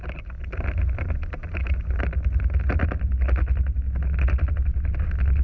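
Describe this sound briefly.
Wind buffeting the microphone and water rushing along the hulls of a Nacra 5.0 sailing catamaran, a rough, gusty rumble with frequent knocks.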